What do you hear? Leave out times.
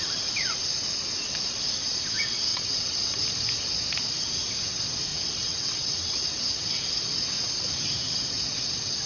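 Steady high-pitched drone of an insect chorus.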